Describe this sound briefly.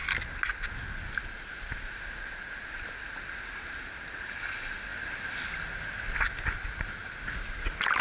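River water sloshing and gurgling, heard muffled through a submerged waterproof action-camera housing.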